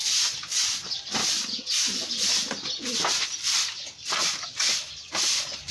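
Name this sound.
broom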